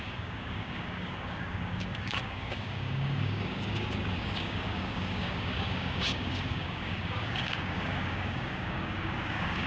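Handling noise from a phone held while walking outdoors: rustling and a few sharp clicks as a hand covers the microphone, over a steady low rumble of street noise.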